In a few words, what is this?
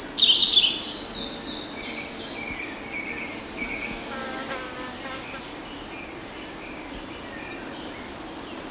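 songbird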